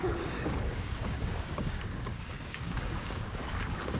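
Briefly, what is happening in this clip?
Wind rumbling on the microphone over water splashing and lapping against a moving kayak's hull.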